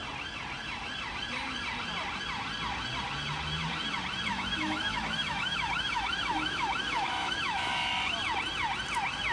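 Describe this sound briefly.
Ambulance siren on a slow wail, three long rise-and-fall cycles.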